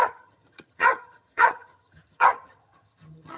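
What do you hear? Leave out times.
Dog barking at a wire cage trap in short, sharp barks, in irregular runs with brief pauses.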